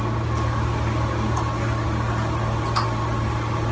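A steady low mechanical hum, with a few faint light clicks as small plastic toy pieces and the scale pans are handled.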